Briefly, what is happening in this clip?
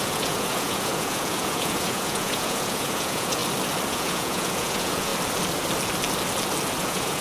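Steady rain falling.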